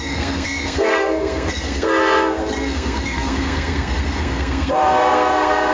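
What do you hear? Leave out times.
Diesel locomotive approaching and sounding its air horn in a series of long and short blasts over the low rumble of the train.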